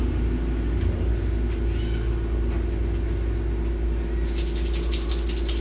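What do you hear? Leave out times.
Hands rubbing and kneading a knee and leg during a massage.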